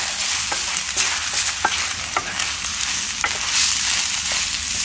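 Straight-to-wok udon noodles sizzling in a full frying pan, with a utensil stirring them and clicking against the pan several times. The sharpest knock comes about three and a half seconds in.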